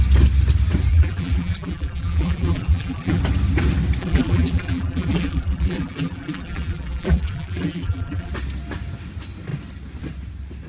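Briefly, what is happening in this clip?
Wheeling & Lake Erie freight train passing close by: a string of diesel-electric locomotives runs with a deep, loud engine rumble and the clack of wheels over the rails.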